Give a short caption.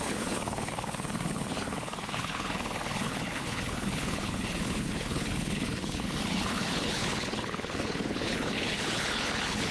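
Airbus H130 helicopter taking off from the hover and flying away: steady loud rotor and turbine noise.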